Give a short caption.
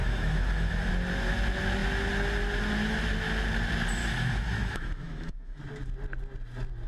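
Subaru Impreza WRX STI Spec C's turbocharged flat-four engine pulling hard at racing speed, heard from a camera outside the car as a dense steady note.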